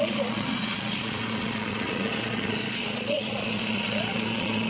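A small engine running steadily, with men talking in the background.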